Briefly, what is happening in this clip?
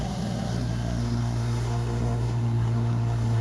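Yanmar ViO17 mini excavator's three-cylinder diesel engine running steadily.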